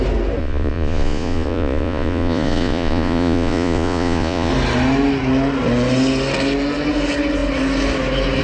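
Drift cars sliding sideways, their engines revving up and down repeatedly as they hold the slide, over tyre squeal.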